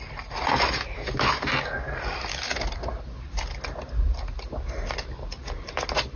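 Paper pages of a hardcover graphic novel being leafed and riffled through by hand: faint, quick flicks and ticks, coming in several short runs.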